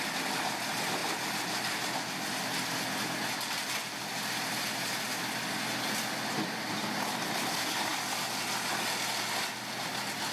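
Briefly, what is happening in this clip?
Bandit trailer-mounted wood chipper running steadily at working speed while branches are fed in and chewed into chips.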